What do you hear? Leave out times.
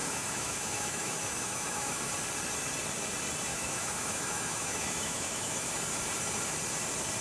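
Wide-cut bandsaw mill sawing through a large walnut log: a steady running hiss from blade and motor that holds even throughout.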